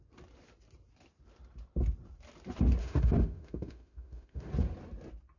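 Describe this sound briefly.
Irregular dull knocks and clunks from a Land Rover Series gearbox casing and its main shaft being worked and shifted on the workbench, the shaft stuck in its bearing and refusing to come out. There are about seven knocks.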